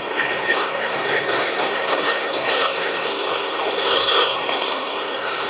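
Forest ambience: a steady insect drone with a few short rustling noises, about four of them, spread through it.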